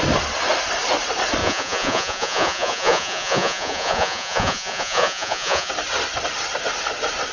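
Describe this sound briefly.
Pressure washer spraying a high-pressure water jet onto a car's body, a continuous hiss that flickers in level as the lance moves.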